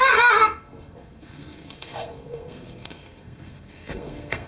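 A short, loud, high-pitched wavering cry about half a second long at the start. After it come soft scrapes and a few light ticks of weeds being pulled by hand from dry soil, with a small hand hoe in the other hand.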